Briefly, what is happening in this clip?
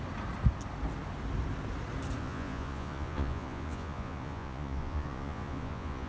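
Steady hum of road traffic.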